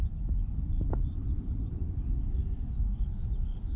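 Outdoor wind rumble on the microphone, with small birds chirping faintly and a single sharp click about a second in.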